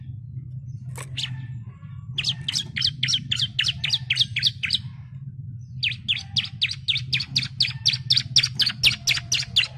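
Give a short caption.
Bar-winged prinia (ciblek) singing: repeated bursts of rapid, evenly spaced high notes.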